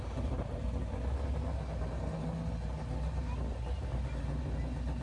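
Sleeper Ford saloon's engine idling steadily as the car rolls slowly into position at a drag-strip start line.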